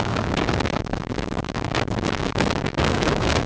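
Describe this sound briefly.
Motorcycle engine running at a steady cruising speed.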